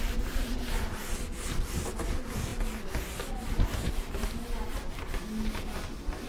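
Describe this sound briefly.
A cloth rubbed back and forth over a whiteboard, wiping off marker writing in quick, repeated strokes.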